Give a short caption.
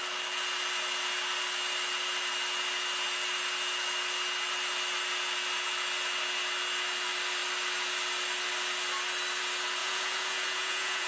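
CNC-converted Proxxon MF 70 mini milling machine cutting aluminium plate.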